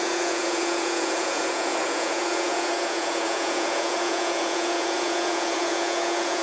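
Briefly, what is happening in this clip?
High-powered countertop blender running.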